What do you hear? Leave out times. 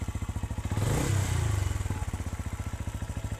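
Benelli Imperiale 400's single-cylinder engine idling through its exhaust, blipped repeatedly with the throttle; each rev rises and falls back to idle.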